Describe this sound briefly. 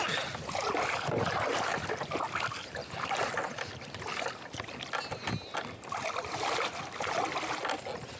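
Kayak paddling: the paddle blades splash and swish through the water in uneven strokes, with a few sharp knocks.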